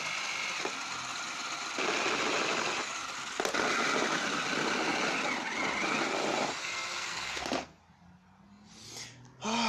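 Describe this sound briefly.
Flytec amphibious RC stunt car's small plastic-geared electric drive motors running, a loud whirring rattle with short dips.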